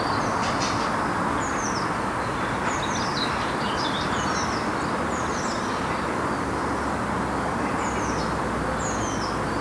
Contención Island Day 51 inner northeast - Walking to the sounds of Contención Island Day 51 Wednesday February 24th
The Poplars Roseworth Avenue The Grove Yonder Cottage
Fencing contains the laurel bush gloom
The bursting twisted tracery of tree bark
A dog sniffs the gate post
Cyclist chat within the pulse of traffic
North East England, England, United Kingdom, 24 February 2021